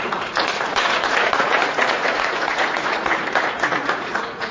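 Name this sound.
audience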